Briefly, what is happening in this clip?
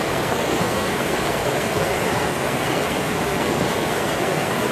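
Muddy rain runoff rushing over rocks in a shallow stream, a steady rushing of water.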